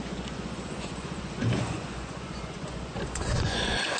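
A small engine running steadily in the distance, a low, evenly pulsing rumble, with a light hiss over it.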